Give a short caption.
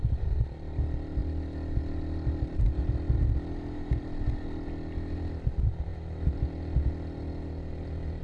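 ATV quad engine running under way, its pitch shifting several times as the throttle is opened and eased, with irregular low thumps throughout.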